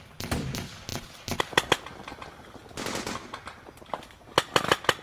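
Paintball markers firing, sharp pops in quick volleys of several shots a second, with single shots between them.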